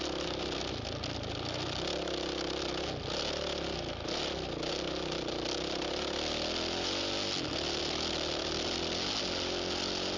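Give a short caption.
Honda CRF450X dirt bike's single-cylinder four-stroke engine, loud and close, revving up and down over and over as the throttle is opened and closed while riding.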